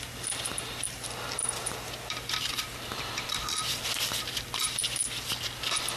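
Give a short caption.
Small steel camshaft-cap bolts on a Yamaha YZ250F cylinder head clinking against each other and the aluminium head as they are pulled out by hand.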